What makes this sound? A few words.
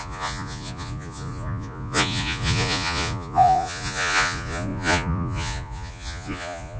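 wrapping paper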